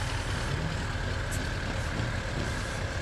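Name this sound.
truck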